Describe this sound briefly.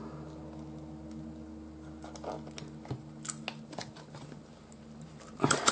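Clicks and snaps of hand-held eyelet-setting pliers being handled and squeezed on card to set a metal eyelet.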